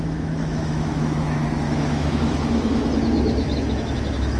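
Engines of WWII-era military vehicles running as a convoy passes, a steady low drone with one engine tone easing off a little past two seconds in. A rapid run of high ticks follows about three seconds in.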